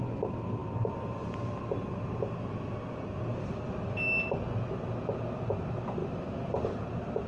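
Interior of an Alstom Citadis tram under way: a steady rumble with a faint motor whine rising slowly as it gathers speed, and irregular light clicks from the wheels on the track. A brief high beep sounds about four seconds in.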